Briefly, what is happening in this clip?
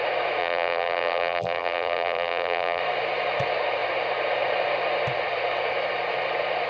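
Realistic TRC-433 CB base station receiving skip: steady static with faint, garbled voices of distant stations.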